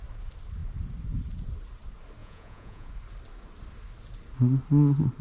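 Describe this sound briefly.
Cicadas singing in a steady high-pitched chorus with a faint regular pulse, over a low background rumble.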